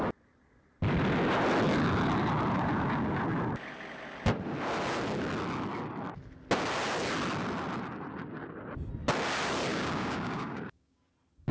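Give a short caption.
HIMARS (M142) launcher firing rockets: the loud roar of rocket motors at lift-off, heard about a dozen times in short stretches that begin and break off abruptly. In several of them the roar fades as the rocket climbs away.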